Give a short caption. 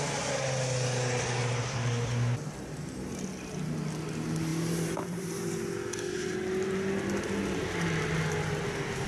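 A car's engine running hard at high revs as it passes on a wet track, its pitch stepping down several times through gear changes.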